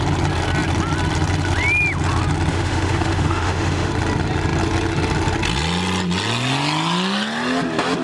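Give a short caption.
Jeep Cherokee engine idling with a low rumble.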